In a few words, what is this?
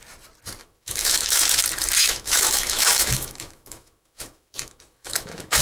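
card pack wrapper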